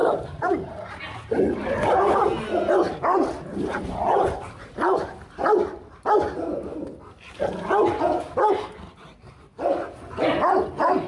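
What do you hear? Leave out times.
Two Rottweilers barking at each other in quick runs of powerful barks with a couple of brief lulls: threat barking at a rival dog across a barrier.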